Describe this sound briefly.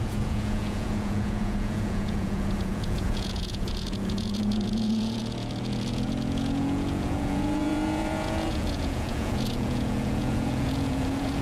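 Infiniti I30's 3.0-litre V6 heard from inside the cabin on a wet track, climbing in pitch under throttle and dropping back several times, over a steady hiss of tyres and spray on wet tarmac.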